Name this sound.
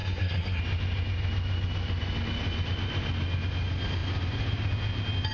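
diesel locomotive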